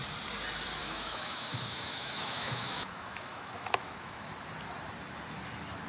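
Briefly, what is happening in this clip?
A steady, high-pitched chorus of insects.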